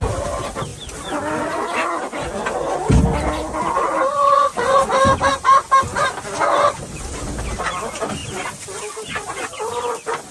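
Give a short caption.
A flock of chickens clucking, busiest and loudest for the first two-thirds.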